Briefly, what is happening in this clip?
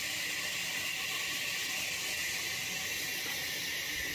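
Steady high hiss throughout.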